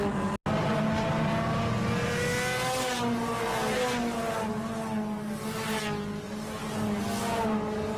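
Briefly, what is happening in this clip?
A pack of small hatchback race cars racing past close by, several engines revving hard at once, their pitch rising and falling as they accelerate and change gear through the corner.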